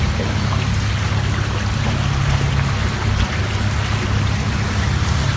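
Small motorboat engine running steadily with a low hum, with water washing along the hull.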